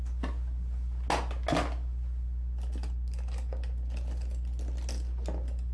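Clicks and snaps of a lipstick case and makeup packaging being handled: a light click, then two sharper snaps about a second and a half and one and a half seconds in, followed by a run of lighter ticks and rustles. A steady low hum runs underneath.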